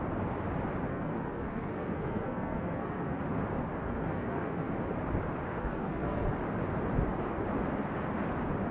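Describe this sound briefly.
Whitewater rapids rushing steadily around a kayak, with scattered low knocks and splashes from the paddle and hull.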